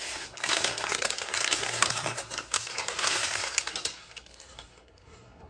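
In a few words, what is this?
wrapper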